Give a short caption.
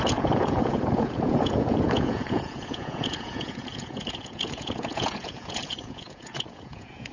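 Bicycle rolling over a dirt trail, its parts and mount rattling over the bumps.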